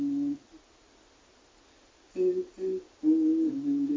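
A man quietly humming a tune with no accompaniment. One held note ends about half a second in; after a pause come two short notes and then a longer held note.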